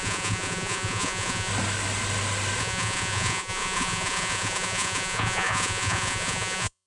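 Diced carrots, green beans and onion sizzling as they sauté in oil in a pot: a steady frying hiss. A sharp click and a few small ticks come about five seconds in, and the sound cuts off suddenly near the end.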